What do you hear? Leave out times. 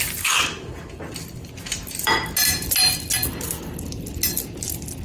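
A spoon scraping and clinking against a dish in a series of separate strokes, with quiet gaps between them, as softened mustard-and-tarragon butter is scooped up and spread over a raw chicken.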